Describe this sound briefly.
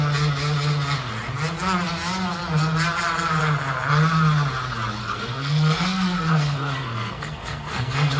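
Handheld rotary tool grinding the underside of a chromatic harmonica's metal slider with a small grinding wheel. The motor whines steadily, its pitch repeatedly dipping and recovering, with a hiss of grinding over it.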